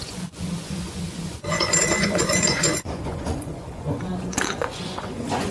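Brief light clinking and clicking of small hard objects for about a second, roughly two seconds in, over faint room tone.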